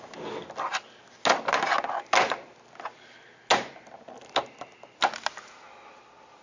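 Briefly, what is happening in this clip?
Plastic action figures clacking and knocking against each other and against a hard plastic toy playset as they are handled in a mock fight. Irregular sharp clacks, some in quick runs, with a few short pauses.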